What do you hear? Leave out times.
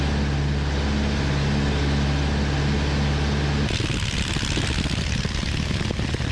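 Single-engine 1940s Taylorcraft light aircraft's engine and propeller running steadily at a constant pitch, heard inside the cabin.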